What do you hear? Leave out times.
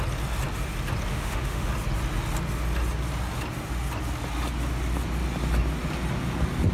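Epson L1300 inkjet printer running while it prints a sheet of stickers and feeds it out, over a steady low rumble.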